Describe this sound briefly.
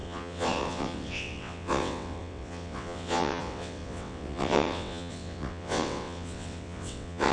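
Tennis rally on a hard court.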